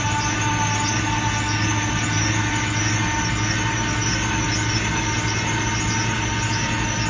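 Electric hospital bed's lift motor running with a steady whine as the bed is raised.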